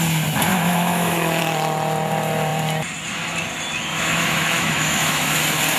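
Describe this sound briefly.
Rally car engines running hard at steady high revs on a dirt stage. One car approaches.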